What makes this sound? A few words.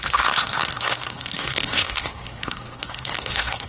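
plastic sleeve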